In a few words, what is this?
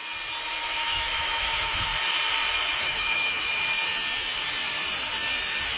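circular saw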